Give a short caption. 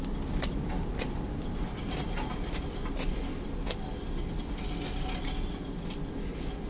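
Crickets chirping steadily in a high pulsing trill, with faint clicks and scrapes of a small carving gouge cutting into a block of wood.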